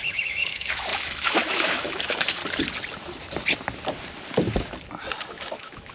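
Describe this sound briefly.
A fishing reel being cranked fast.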